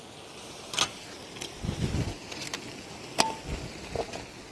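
Live crabs dropped one after another into an iron wok of simmering masala: a series of sharp knocks and clacks of shell against the pan, one of them ringing briefly, with dull thuds in between.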